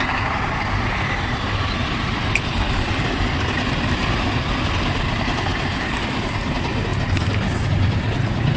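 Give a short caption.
Steady road-traffic noise: a low rumble with a hiss over it.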